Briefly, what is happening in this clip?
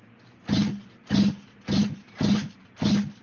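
Piranha 125cc four-stroke pit bike engine being kicked over repeatedly with the spark plug out and a compression gauge in its place, during a compression test.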